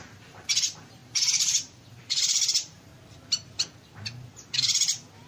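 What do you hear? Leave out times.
Yuhina singing in its 'konslet' style.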